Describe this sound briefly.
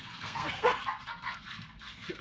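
People laughing and giggling in short broken bursts.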